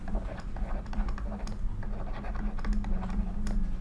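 Pen stylus tapping and scratching on a drawing tablet during handwriting: a run of faint, irregular clicks over a steady low hum.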